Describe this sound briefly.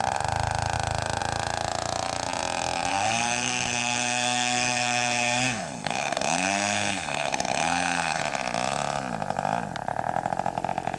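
Radio-controlled model airplane engine running on the ground.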